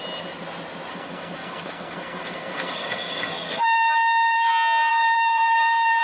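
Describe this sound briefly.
Diesel locomotive engine idling.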